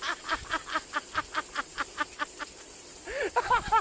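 A person laughing in a long rhythmic run of short 'ha' pulses, about five a second. The laughter breaks off a little before three seconds in, then comes back in a louder burst near the end.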